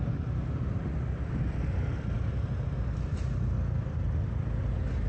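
Steady road and traffic noise while moving through city streets, mostly a constant low rumble, with a couple of faint short high ticks about two and a half seconds in and near the end.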